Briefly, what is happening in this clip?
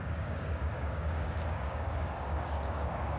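Steady outdoor urban ambience: a continuous low rumble like distant traffic under a broad, even hiss, with a few faint ticks.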